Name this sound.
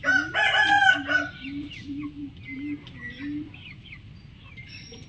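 rooster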